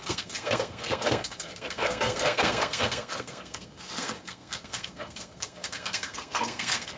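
Foil wrapper of a Topps Opening Day baseball card pack crinkling and tearing as it is pulled open by hand: a run of irregular crackles.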